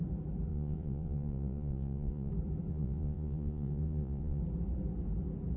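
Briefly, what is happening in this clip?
Steady low rumble inside the cabin of an Airbus A320 moving on the ground, with its engines running at low power and the cabin air supply running. The sound holds even throughout, with a few faint ticks.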